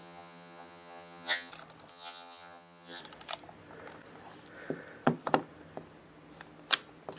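Yashica Electro 35 GSN rangefinder camera with its bottom cover off being handled and turned over: scattered sharp clicks and short bursts of rattling clatter from its metal body and parts.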